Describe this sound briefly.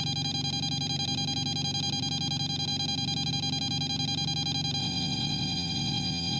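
Handheld EMF meter's alarm sounding a steady high-pitched tone, its needle pegged past the top of its scale by the strong field from overhead high-voltage power lines. A steady low road and engine rumble from inside the moving car lies under it.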